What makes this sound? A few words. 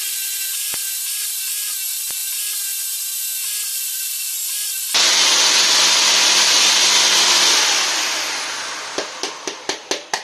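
drill sander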